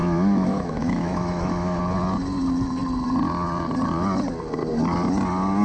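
Small petrol engine of a motorised bicycle running under load, its pitch rising and falling several times as the throttle is opened and eased off over the dirt track.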